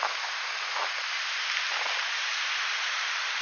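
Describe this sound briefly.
Steady wash of sea surf on a beach, a continuous hiss.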